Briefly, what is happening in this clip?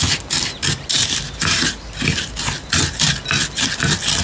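A utensil stirring buttery Lotus biscuit crumbs in a glass bowl.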